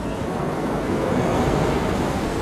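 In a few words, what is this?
ocean waves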